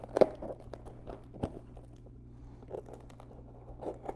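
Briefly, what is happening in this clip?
Packing tape and clear plastic wrap on a parcel being slit with a folding knife and pulled open, crinkling and tearing irregularly.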